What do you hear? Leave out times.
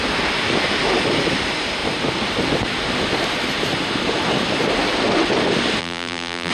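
Wind buffeting the microphone over surf on a rough sea, a steady rushing noise with a few brief clicks.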